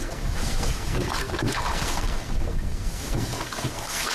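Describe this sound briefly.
Wind buffeting the microphone over a steady low rumble, with water sloshing.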